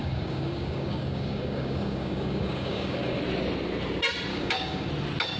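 Steady drone of an idling vehicle engine and road traffic. About four seconds in, three sharp, ringing hammer blows.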